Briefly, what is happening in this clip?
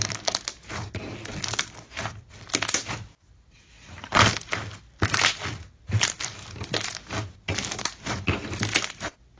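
Pink slime full of trapped air bubbles being pressed and squeezed by hand, the bubbles popping and crackling in quick clusters, with short pauses between presses.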